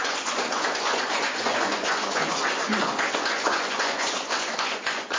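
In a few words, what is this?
crowd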